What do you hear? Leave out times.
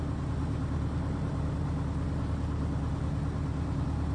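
Piper Super Cub's piston engine and propeller running at low ground power, heard from inside the cabin.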